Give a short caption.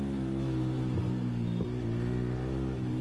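Yamaha R15 V3's single-cylinder engine running at cruising speed.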